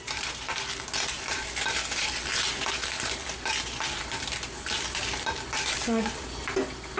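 Dry red chillies sizzling in hot oil in a nonstick wok, with a spatula scraping and stirring them in quick, repeated strokes. The chillies are being fried until their skins darken slightly.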